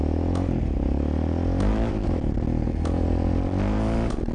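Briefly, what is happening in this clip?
Sport quad bike engine pulling away and accelerating, its pitch climbing and dropping back several times as it revs up through the gears.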